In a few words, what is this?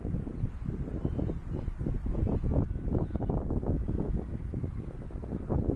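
wind noise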